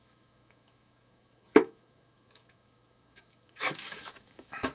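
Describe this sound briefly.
A person drinking from a plastic soda bottle.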